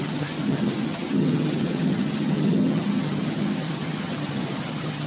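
Heavy thunderstorm downpour with strong wind: a steady hiss of pouring rain, with a low rumble swelling and fading over roughly the first half.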